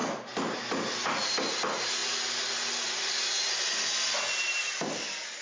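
Hammer blows on wood, about three a second, quickening until they run together into a steady din that fades near the end.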